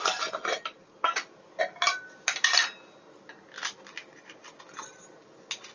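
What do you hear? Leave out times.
Small metal parts and tools of an ABU Ambassadeur baitcasting reel clinking and tapping during hand servicing.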